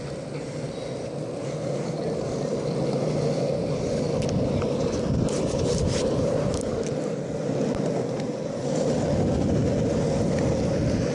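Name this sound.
skateboard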